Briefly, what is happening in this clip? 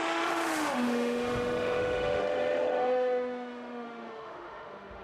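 A 2021 Ford Raptor's 3.5-litre twin-turbo EcoBoost V6 accelerates past in quiet exhaust mode, climbing through several upshifts.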